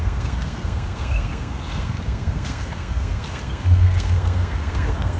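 Low rumble of wind and handling on a handheld phone's microphone, swelling about three and a half seconds in, with a few light clicks.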